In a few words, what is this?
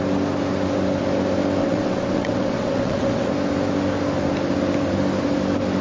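tram engine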